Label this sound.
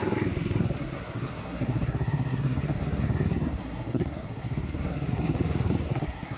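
motorcycle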